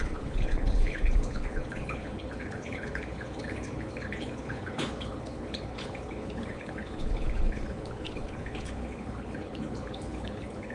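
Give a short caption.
Hand-drip coffee brewing: a thin stream of hot water from a gooseneck kettle pours onto ground coffee in a paper-filtered glass dripper while brewed coffee drips into the cup below. A few short low thumps sound over the steady dripping.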